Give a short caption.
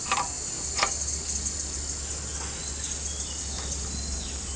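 Scattered light metallic clicks and taps as the Royal Enfield's cam gears are turned and rocked by hand and a spanner is set on a gear nut, checking the gear mesh while the cam gear backlash is adjusted. A steady high-pitched buzz runs underneath.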